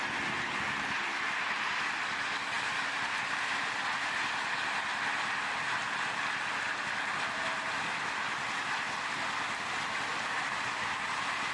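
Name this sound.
rain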